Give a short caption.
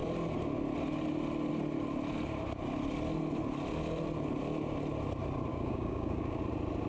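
Small motorbike engine running under way.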